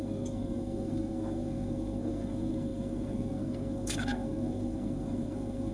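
Steady low electrical room hum with a constant mid-pitched tone. About four seconds in comes a short breathy puff, and another brief one near the end.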